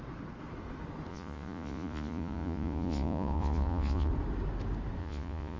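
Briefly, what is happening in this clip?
Steady rush of creek water with a road vehicle passing.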